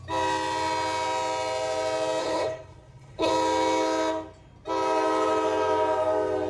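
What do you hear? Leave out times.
A diesel commuter train's multi-chime air horn sounds the grade-crossing signal as it approaches the crossing.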